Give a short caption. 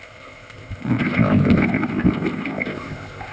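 Scuba diver breathing through a regulator underwater.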